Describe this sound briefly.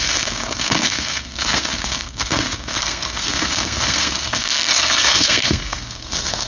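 Unboxing noises: a cardboard mailer box being torn open and plastic bubble wrap crinkling and rustling as it is pulled off, in two bouts of irregular crackling.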